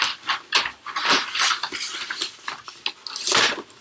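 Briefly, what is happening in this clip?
Paper and cardboard vinyl record sleeves being handled: a run of short crinkling, rustling sounds as an inner sleeve and album jacket are shifted and turned.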